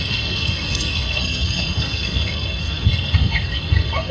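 Loaded ballast hopper wagons rolling slowly past: a steady low rumble, with a few heavy wheel knocks over the last second and a half. A steady high-pitched shrill sits over it throughout.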